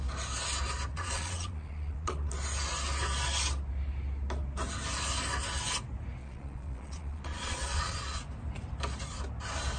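A hand scraper shaving wood from an Osage orange bow limb in repeated straight strokes, about one a second, taking weight off the limb before tillering. The scraping cuts off abruptly near the end.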